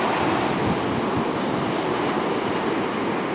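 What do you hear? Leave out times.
Small Atlantic Ocean waves breaking and washing up a flat sandy beach.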